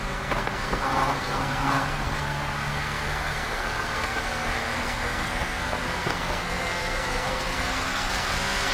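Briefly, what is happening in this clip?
Porsche 944 Spec race car's four-cylinder engine running hard at racing speed, heard onboard. Its pitch climbs and falls through the gears.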